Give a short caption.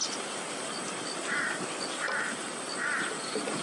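Birds calling.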